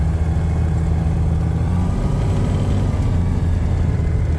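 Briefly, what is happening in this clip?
Alpi Pioneer 300 light aircraft's Rotax four-cylinder engine running at low taxi power, heard from inside the cockpit as a steady drone.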